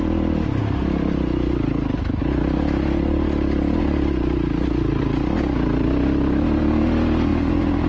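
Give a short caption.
Yamaha WR450F's single-cylinder four-stroke engine running as the dirt bike is ridden along a rough gravel track, its pitch rising and falling gently with the throttle. A few brief knocks from the rough ground break in now and then.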